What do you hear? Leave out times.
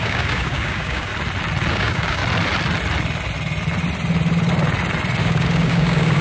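1952 BSA B31's single-cylinder four-stroke engine running while the motorcycle is ridden on the road, its note easing off and picking up again several times, with a steady rush of wind and road noise over it.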